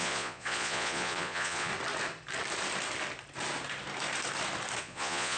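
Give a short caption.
A large clear plastic bag crinkling and rustling as gloved hands pull it off an engine block, in uneven handfuls with a few short breaks.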